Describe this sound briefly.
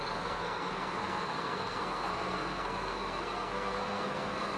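Volvo A35D articulated dump truck's diesel engine running steadily as the truck drives slowly away, its pitch wavering slightly.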